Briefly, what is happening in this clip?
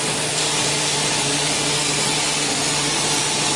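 Hollow-core chipboard production machinery running.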